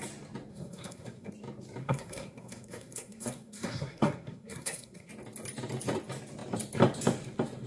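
Small metal clicks and rattles as a steel quick-link and chain are twisted onto the top of a stainless steel wire-cage foraging toy. Irregular light taps run throughout, with a few sharper clicks in the second half.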